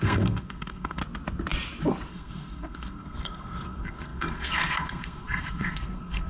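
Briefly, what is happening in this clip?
Light metal clicks and scrapes of a screwdriver working the float bowl screws of a small two-stroke dirt-bike carburetor, along with the carburetor being handled.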